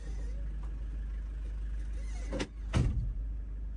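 Cabin noise of a 1998 Fiat Ducato camper on the move: a steady low engine and road rumble, with two sharp knocks about two and a half and three seconds in.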